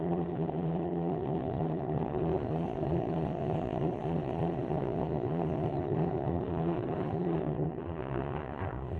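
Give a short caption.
A 26-seat aluminium jet boat running at speed through rough water: a steady engine drone over the rush of spray and wind, with a few short knocks as the hull meets the chop.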